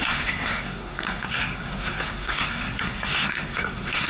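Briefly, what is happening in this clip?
A square sheet of paper being folded by hand into an origami crane: soft, scattered rustles and crinkles as the paper is opened out and its creases are pressed flat.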